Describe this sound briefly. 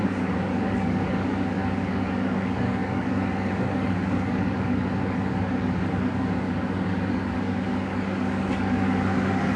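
Steady low mechanical hum, with a few faint clicks and knocks.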